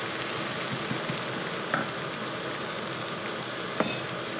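Tomato purée frying in a non-stick pan, a steady sizzle, with a couple of knocks of the wooden spatula against the pan, the loudest about four seconds in.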